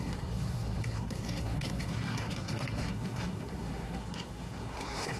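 Utensil clicking and scraping against a small metal camp pot while eating, in scattered sharp ticks, over a low steady hum.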